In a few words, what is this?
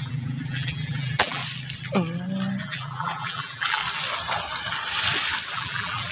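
air rifle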